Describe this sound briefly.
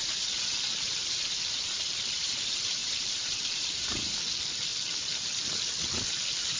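Hot oil sizzling steadily in a large wok (karahi) as fried onions and whole spices cook, with a few faint knocks of the metal strainer and spatula against the pan.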